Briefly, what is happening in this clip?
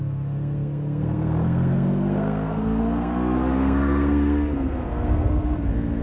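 1993 Suzuki GS500E's air-cooled parallel-twin engine through a Takkoni slip-on exhaust with dB killer, ridden hard: the revs climb and fall back again and again as the rider works the throttle and gears.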